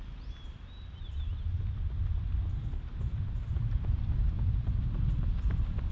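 A runner's quick footfalls on an asphalt road, over a loud low rumble that builds over the first two seconds.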